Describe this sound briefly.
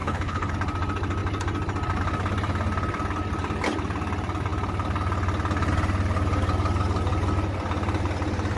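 Swaraj 744 FE tractor's three-cylinder diesel engine idling steadily, freshly started.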